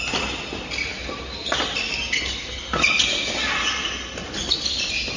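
Badminton rally: rackets striking the shuttlecock with sharp cracks several times, about a second and a half apart, mixed with sneakers squeaking on a wooden court, echoing in a large hall.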